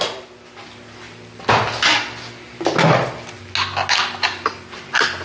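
Pneumatic brad nailer being handled on a wooden workbench: scattered knocks and clicks as it is set down, picked up and turned in the hands. The loudest knock comes about two and a half seconds in, with a quick run of lighter clicks just after.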